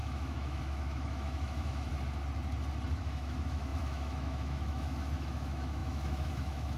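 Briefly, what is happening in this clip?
Rice combine harvester's engine and threshing machinery running steadily while it cuts paddy, a deep continuous hum.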